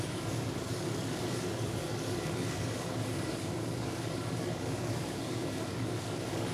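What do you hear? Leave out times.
Hughes OH-6 Loach helicopter running on the ground with its rotors turning: a steady turbine whine over the rotor and engine noise, holding an even pitch and level throughout.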